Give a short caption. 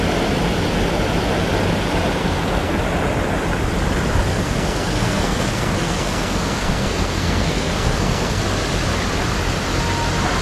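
Pond aerator churning the water: a steady rushing, splashing wash that does not let up.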